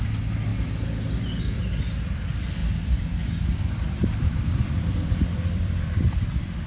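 A low, steady engine drone, with a few light splashes and knocks as a gill net is lifted through the water, and a few short bird chirps about one and a half seconds in.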